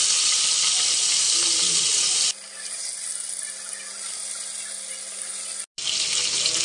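Rohu fish pieces sizzling in hot oil in a frying pan, just after being laid in. About two and a half seconds in the sizzle drops to a quieter hiss over a steady low hum, breaks off for an instant near six seconds, then comes back loud.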